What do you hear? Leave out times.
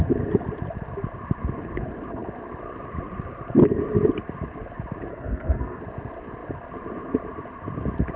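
Muffled underwater noise picked up by a camera held underwater while snorkeling.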